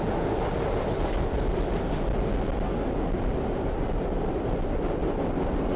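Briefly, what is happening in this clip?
Vintage R1/9 subway train running on the rails, heard from inside the car.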